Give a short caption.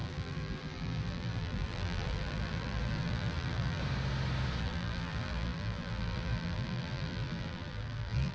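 Diesel engines of a six-wheel dump truck and a Kubota tractor running and revving up and down several times while the truck, stuck in soft mud, tips its load of dirt. A few brief knocks come through the engine noise.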